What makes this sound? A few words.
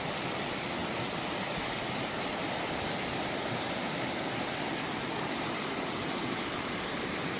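waterfall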